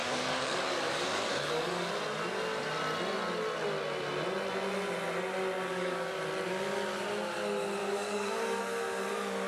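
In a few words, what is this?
motorcycle engine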